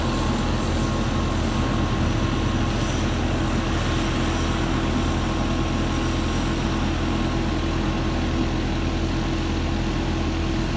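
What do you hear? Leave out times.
ATR-72 twin-turboprop airliner's engines and propellers running at high power on the runway.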